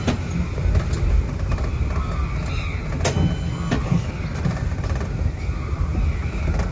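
Open-sided passenger cart driving along a paved road: a steady low rumble of the ride with several sharp knocks and rattles from the cart's body.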